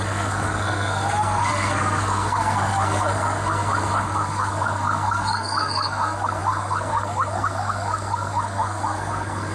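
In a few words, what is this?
siren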